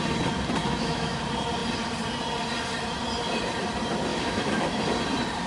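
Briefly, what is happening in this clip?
Freight train of covered hopper cars rolling past close by: a steady rumble and clickety-clack of steel wheels over the rail joints.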